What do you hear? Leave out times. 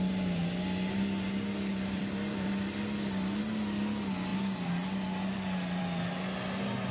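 International pro stock pulling tractor's diesel engine running hard at a steady, high pitch as it drags the weight-transfer sled down the track.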